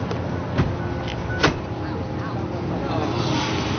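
A car engine running, a steady low hum, with two short sharp knocks in the first two seconds.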